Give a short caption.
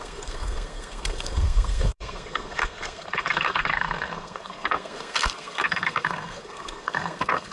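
Water trickling and splashing, with rubbing and scraping handling sounds and a run of sharp knocks, typical of food being washed and prepared by hand.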